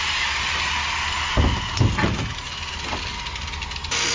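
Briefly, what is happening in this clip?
Electric power sander grinding cured epoxy squeeze-out off the inside of a catamaran canoe hull.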